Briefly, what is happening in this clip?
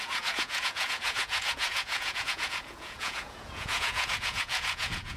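Foil pan of stovetop popcorn being shaken back and forth over a charcoal grill.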